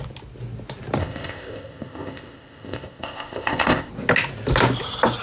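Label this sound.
phone handling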